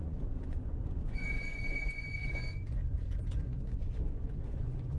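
Steady low drone of the Skyline GT-R's RB26 twin-turbo straight-six and its exhaust, muffled by an inner silencer, heard from inside the cabin while driving. About a second in, a steady high-pitched squeal lasts roughly a second and a half.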